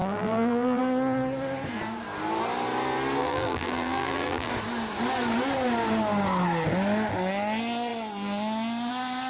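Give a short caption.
Renault Clio R3 rally cars' 2.0-litre four-cylinder engines driven hard through a series of stage passes, the revs climbing and dropping again and again with quick gear changes and lifts off the throttle.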